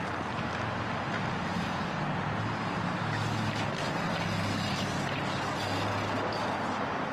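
Steady traffic noise from a highway beside the skate park, a constant low rumble of passing cars and trucks. A few light clicks and knocks, from BMX bikes on the concrete, come around the middle.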